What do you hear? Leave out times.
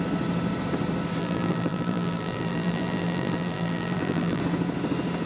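Helicopter in steady cruise flight, heard from inside the cabin: a constant low drone with several steady whining tones above it.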